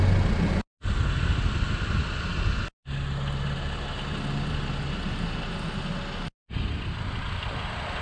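Steady low rumble and hiss of outdoor noise, broken three times by brief silences where the clips are cut together.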